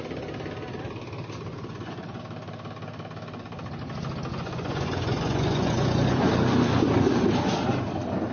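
Mahindra 265 DI tractor's three-cylinder diesel engine running steadily, growing louder about four and a half seconds in.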